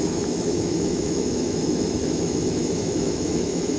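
Small gas cartridge burner's flame burning with a faint, steady rush.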